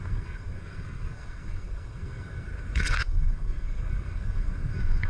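Snowboard sliding over hard, tracked snow, with wind rumbling on the body-worn camera's microphone. A short, loud burst of noise comes about two and a half seconds in, and a small click near the end.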